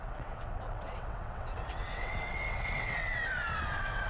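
Small sub-250 g FPV quadcopter (Diatone GT R349) on its stock propellers, making a full-throttle speed run. Its high motor-and-propeller whine comes in about halfway, swells, and drops in pitch near the end as it goes past, over a steady low rumble.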